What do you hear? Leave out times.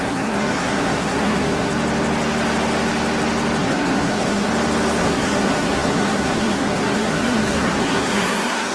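AC-4 gyrocopter's Rotax 532 two-stroke twin engine and propeller running steadily in flight, heard on board as an even, unbroken drone.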